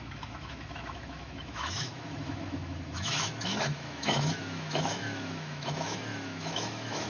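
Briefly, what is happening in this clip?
Chevrolet 327 Turbo-Fire small-block V8 running.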